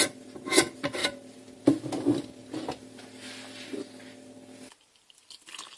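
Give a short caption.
Glass coffee jars clinking and knocking against each other and the countertop as instant coffee is tipped from one jar into a glass canister, over a steady low hum.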